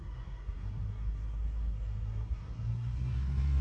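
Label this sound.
engine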